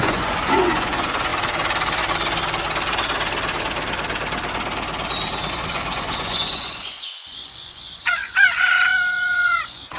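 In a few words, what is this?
engine, rooster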